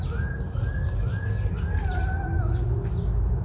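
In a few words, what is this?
animal cry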